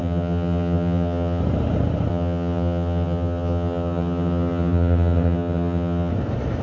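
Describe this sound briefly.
Harley-Davidson V-twin engine running as the motorcycle rides along, with wind rushing over the microphone.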